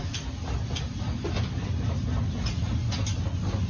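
Steady low rumble of forge workshop machinery and furnace running, with a few scattered light metallic clinks.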